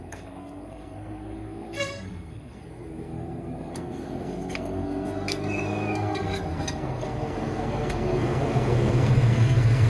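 A motor vehicle's engine running and growing steadily louder, with a single sharp metal clink about one and a half seconds in.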